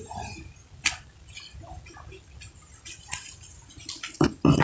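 Drinking from a plastic mug: faint sips and swallows, with a sharp click about a second in and two louder short thumps near the end.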